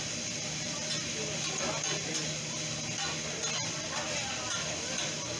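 Shrimp and scallops sizzling on a hot teppanyaki griddle, a steady hiss, with the chef's metal spatula and fork clicking and scraping against the steel plate in quick, irregular strikes from about a second in.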